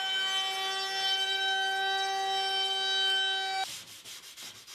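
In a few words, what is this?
router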